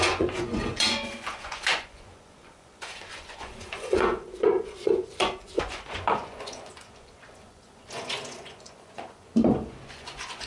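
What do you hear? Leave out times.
Claw hammer striking a wooden block held against the side of a hand-formed 20 oz copper sink, shaping the copper.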